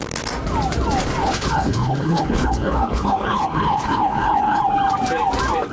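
Police car sirens: one in a fast yelp of about four falling chirps a second, over a slower wail that falls and then rises again near the end. The rumble of the moving car runs underneath.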